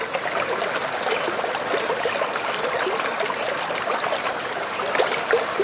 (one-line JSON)
{"title": "Sirutėnai, Lithuania, at streamlet", "date": "2022-05-29 16:45:00", "description": "standing at the small streamlet", "latitude": "55.55", "longitude": "25.63", "altitude": "148", "timezone": "Europe/Vilnius"}